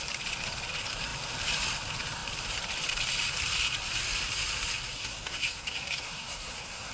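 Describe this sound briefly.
Rushing noise of skiing downhill through snow: skis hissing over the snow and wind buffeting the action camera's microphone.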